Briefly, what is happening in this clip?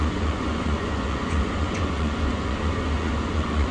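Steady low hum of restaurant room noise, with a few scattered clinks of dishes and cutlery.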